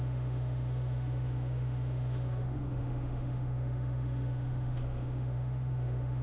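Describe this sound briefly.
Hyundai excavator's diesel engine running steadily at working speed while the grapple handles a log.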